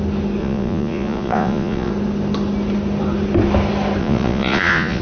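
A few sharp clicks and light knocks as a plastic flip-top creamer bottle and a glass jar are handled on a kitchen counter, the loudest near the end, over a steady low hum.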